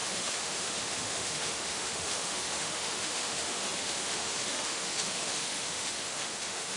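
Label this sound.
rain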